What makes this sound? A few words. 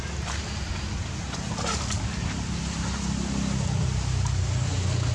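vehicle engine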